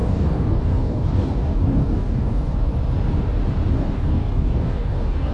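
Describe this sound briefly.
Steady low rumble of a car driving along a paved road, with wind buffeting the microphone.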